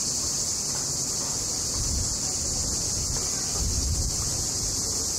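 A chorus of cicadas making a steady, unbroken high-pitched drone. A few faint low rumbles come in about one and a half and three and a half seconds in.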